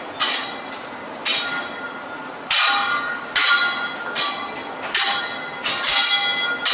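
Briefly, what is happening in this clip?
Teppanyaki chef's steel spatula and knife striking each other and the griddle in a rhythmic show routine.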